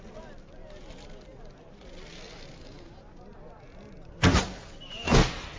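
An arrow shot from a bow and striking its target: two sharp, loud sounds about a second apart near the end, the second one led in by a brief whistle. Faint voices murmur underneath.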